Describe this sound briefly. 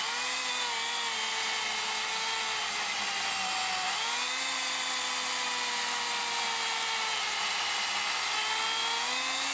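Makita UC4020A electric chainsaw cutting through a thick log, its motor whine sagging in pitch as the chain bites and recovering as the load eases.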